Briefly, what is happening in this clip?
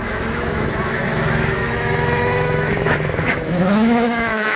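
Rally cars with turbocharged four-cylinder engines driven flat out on gravel stages, one car after another.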